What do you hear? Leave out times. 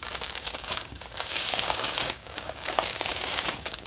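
Plastic bags of diamond-painting drills crinkling as they are handled and pulled out, a dense, irregular crackle.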